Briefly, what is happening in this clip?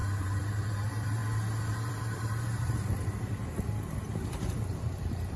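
Open-top jeep's engine running steadily while driving, a low hum with road and wind noise heard from on board.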